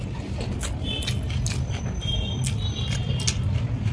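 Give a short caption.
Close-miked eating sounds: a person chewing mouthfuls of rice and curry eaten by hand, with wet mouth clicks and some crunchy bites.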